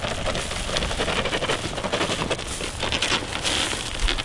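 Shelled corn pouring from a sack onto grass and dry leaves: a continuous pattering of kernels hitting the ground.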